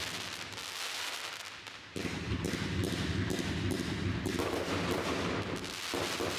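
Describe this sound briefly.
Professional display fireworks firing and bursting in quick succession: a dense run of bangs and crackle.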